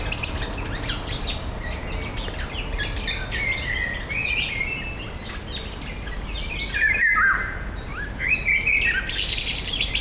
Diraki, Srdoci, blacbirds
Blackbirds, summer time.
recording setup: M/S(Sony stereo condenser via Sony MD @ 44100KHz 16Bit